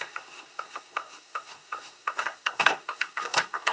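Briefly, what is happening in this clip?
A screwdriver working screws in the plastic housing of a Vorwerk VR100 robot vacuum makes long runs of rapid clicking and creaking.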